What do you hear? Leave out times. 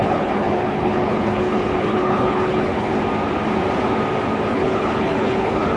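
Traction motors of a JR East 205-series electric train, MT61 motors with external cooling fans, running under the floor of the motor car. Their whine climbs slowly in pitch as the train gathers speed, over the rumble of the wheels.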